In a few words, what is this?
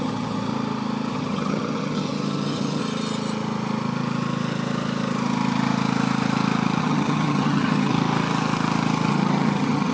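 lawn tractor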